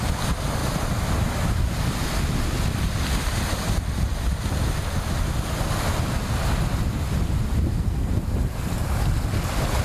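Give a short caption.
Waves breaking and washing in the shallows.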